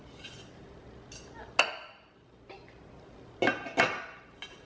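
Hard-anodized nonstick saucepan being handled and set on a stone countertop: a sharp metallic clink with a brief ring about two seconds in, then two more clinks close together near the end, with light rustling between.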